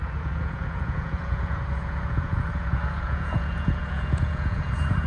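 Compact farm tractor's engine running steadily with a low rumble as it pulls a trailer along a grassy track.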